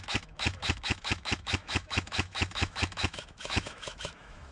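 Electric airsoft rifle (AEG) firing a rapid string of about twenty shots, about five a second, each a sharp click, stopping about four seconds in.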